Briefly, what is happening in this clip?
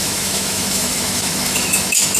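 A spoon scraping and tapping against a small bowl to get the last of the sauce out.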